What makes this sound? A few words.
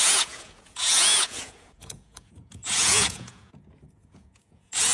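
cordless driver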